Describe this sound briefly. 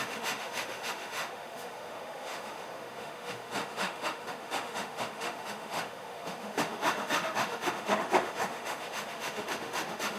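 Hand rasp filing the wooden guitar body at the neck joint: a steady run of quick scraping strokes as the corner at the heel is carved away.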